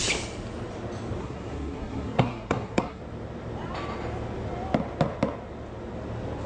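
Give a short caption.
Espresso-bar work sounds.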